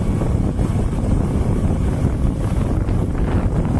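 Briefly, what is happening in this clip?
Wind buffeting the microphone of a moving motorcycle, with the engine running faintly underneath.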